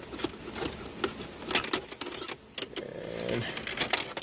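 Plastic shifter trim cover being pried up from a Fox-body Mustang's console with a pry tool: a run of irregular sharp clicks and snaps as its clips let go.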